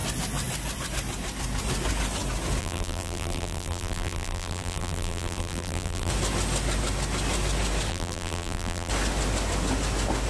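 Twin ALCO diesel locomotives running hard as they accelerate away, smoking heavily under power, mixed with passenger coaches rolling past with a fast, steady rattle of wheels on the track.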